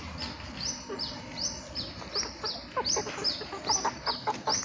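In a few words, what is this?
chicken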